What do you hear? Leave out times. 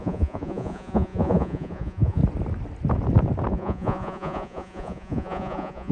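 Wind buffeting the microphone in uneven gusts, a low rumble rising and falling throughout.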